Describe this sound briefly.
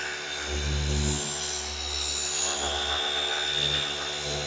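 Flex FX3331 24V cordless gear-driven orbital polisher running steadily with a pad on car paint: a steady motor whine over a low hum.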